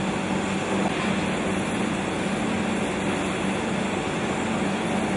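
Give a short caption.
Steady drone of industrial plant machinery with a constant low hum, unchanging throughout, with no knocks or distinct events.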